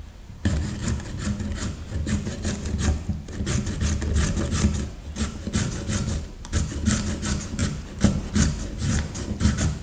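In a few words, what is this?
vegetable grater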